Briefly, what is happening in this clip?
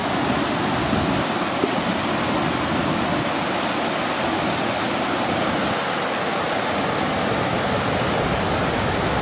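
Steady rushing of river water pouring over a low weir.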